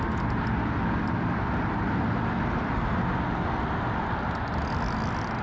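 A steady, fairly loud low rumbling noise with no clear tone or rhythm, swelling slightly about half a second in.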